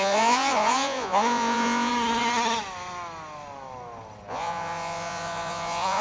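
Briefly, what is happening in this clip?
RCMAX 46cc two-stroke petrol engine of a 1/5-scale Losi RC truck being driven in bursts of throttle.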